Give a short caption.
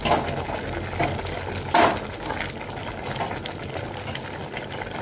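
Cooking-pot sounds.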